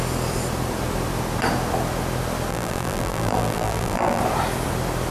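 A pen tapping against a writing surface while a circle is drawn: four light, sharp clicks spread over several seconds, over a steady low room hum.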